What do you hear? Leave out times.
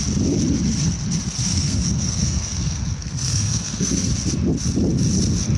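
Wind buffeting a phone's microphone with an uneven low rumble as the phone is carried about, over a steady high-pitched hiss.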